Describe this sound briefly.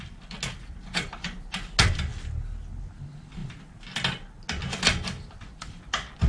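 A 10 mm socket wrench turning the chain tensioner screws at a bicycle's rear axle to take up chain slack.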